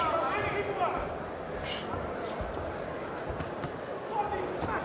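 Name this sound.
boxing punches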